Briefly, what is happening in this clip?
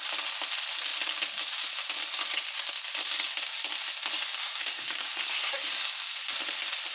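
Pieces of cut Italian sausage sizzling as they sear in a hot wok on a gas flame, a steady hiss. A wooden spatula scrapes and turns the pieces against the pan.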